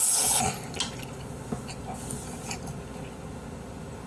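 A loud slurp of black-bean instant noodles being sucked into the mouth, lasting under a second, followed by a sharp click about a second in. Then quiet chewing of a full mouthful.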